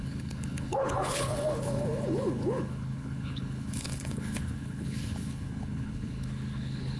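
A knife slicing into a green wooden stake in a few short cutting strokes while a stake notch is carved. About half a second in comes a short, wavering, whining call that rises and falls, over a steady low hum.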